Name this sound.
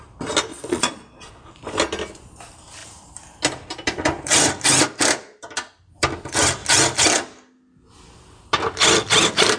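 impact driver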